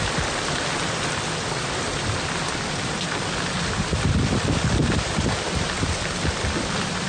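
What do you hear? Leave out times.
Heavy rain pouring onto the sea and the boat.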